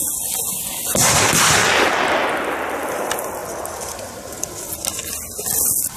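A Nitro firecracker going off with a sharp bang about a second in, followed closely by a second crack. The report echoes and dies away over the next couple of seconds.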